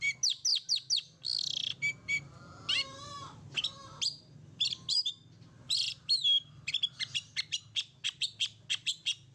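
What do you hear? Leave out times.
Long-tailed shrike (cendet) singing its 'ngetet' chatter: fast runs of short, sharp, high notes.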